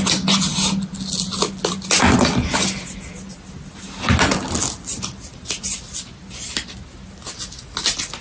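Small craft scissors snipping through a cardboard disc: faint, irregular short snips and crunches as the blades work around a small inner hole.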